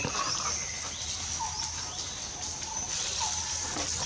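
Outdoor ambience with a steady high-pitched drone and two short animal calls, about a second and a half and three and a half seconds in, with a few brief rustles near the start.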